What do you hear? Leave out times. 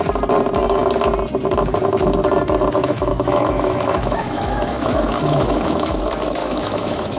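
Radiator coolant draining from a loosened drain petcock in a thin stream into a plastic basin, splashing steadily.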